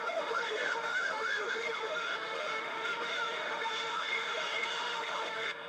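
Galaxy radio transceiver's speaker carrying a strong but unintelligible incoming transmission: distorted, overlapping voices with whistles over static. It stays loud and steady, then drops out shortly before the end.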